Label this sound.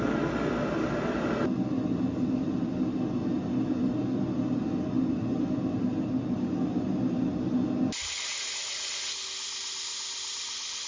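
belt grinder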